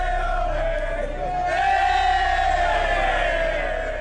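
A group of people cheering and shouting together, with long held yells.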